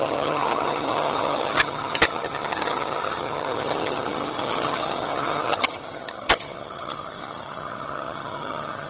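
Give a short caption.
Skateboard wheels rolling over pavement with a steady rumble, broken now and then by sharp clacks of the board hitting the ground.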